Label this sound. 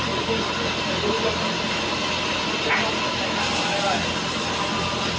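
band saw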